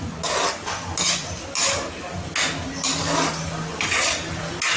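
Metal spatula scraping and stirring across a metal pan through a thick, wet mash, in repeated strokes about two-thirds of a second apart.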